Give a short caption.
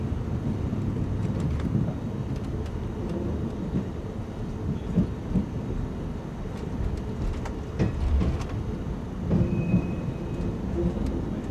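Inside the car of a TGV trainset on a TER-GV service pulling out of a station: a constant low rumble from the wheels and running gear, with scattered clicks and knocks from the track.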